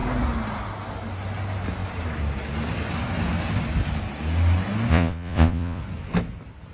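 Car engine revving hard as the sedan slides sideways on a wet lot, over a steady hiss from the wet road. From about five seconds in, three sharp bangs as the car strikes a low wall.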